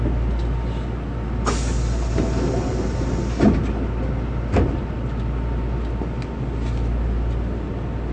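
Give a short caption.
Inside an Osaka Metro 66 series subway car standing still: the steady low hum of its onboard equipment, with no traction-motor whine.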